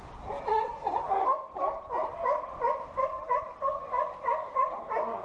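Sea lion barking over and over in a fast, even string of about three barks a second.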